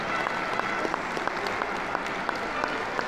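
Audience applauding, with clapping in a steady beat of about three claps a second, as a show dog is presented in the ring.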